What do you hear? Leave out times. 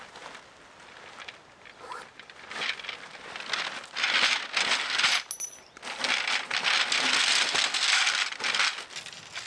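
A Polaris D1 tent being pitched by hand: nylon fabric rustling and crinkling, broken by many sharp clicks and clatters.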